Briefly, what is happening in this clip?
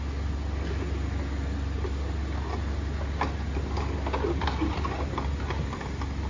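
Heavy diesel engine of earthmoving equipment running steadily with a deep, even rumble, with scattered metal clanks and knocks over it.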